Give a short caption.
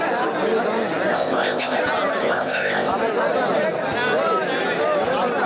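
A large crowd talking at once: a dense, steady babble of many overlapping voices.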